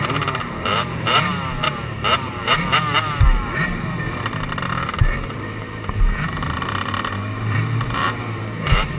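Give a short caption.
Several small two-stroke motocross bikes, among them a KTM 65, idling and being revved in repeated blips while lined up behind the starting gate. The engine pitch rises and falls over and over.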